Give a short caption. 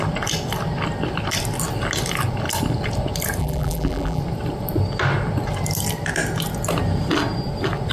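Close-up eating sounds: biting and chewing fried chicken, with scattered crisp crunches and wet mouth clicks over a steady low background hum.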